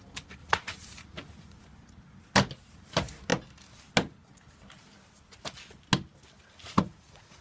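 Door trim panel of a 2005 Subaru Impreza being pressed home, its plastic retaining clips popping into the door: about ten sharp, irregularly spaced pops and knocks, the loudest about two and a half seconds in and again near the end.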